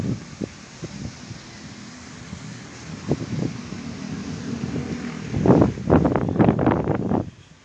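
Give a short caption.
Steady outdoor background with a distant traffic hum.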